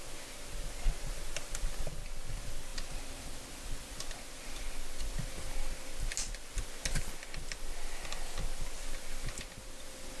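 Irregular light clicks and taps, one sharper click about six seconds in, over a low rumble: handling noise from a camera being moved and adjusted on a kitchen counter.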